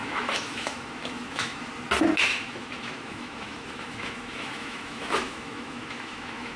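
Sticker sheets being pulled from cardboard file boxes and handled: a few short paper rustles and taps, the loudest a quick pair about two seconds in.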